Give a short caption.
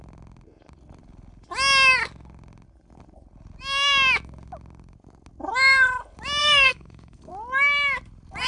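Young kitten meowing over and over.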